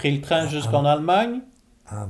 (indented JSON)
{
  "title": "Mettet, Belgique - Robert Cheverier",
  "date": "2016-11-26 17:00:00",
  "description": "Robert Cheverier was a fighter in the Saint-Heribert bunker. In may 1940, german fighters won the battle, the belgian fighters were deported in Dresden. Robert Cheverier talks about his life inside the bunker and the deportation. He's 95 years old and deaf, so we have to speak very loudly as to be understood.\nFrançoise Legros is the owner of the Saint-Héribert bunker in Wepion village. Robert Cheverier is the last alive fighter of the Saint-Héribert underground bunker.",
  "latitude": "50.33",
  "longitude": "4.65",
  "altitude": "221",
  "timezone": "Europe/Brussels"
}